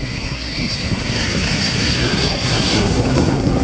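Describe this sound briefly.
Wind buffeting the microphone on a moving two-wheeler, over the steady noise of the ride.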